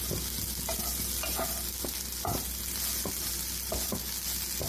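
Spiced cauliflower cooking dry (no water added) in a nonstick pan with a steady sizzle. A spatula stirs through it, scraping and knocking against the pan irregularly, about twice a second.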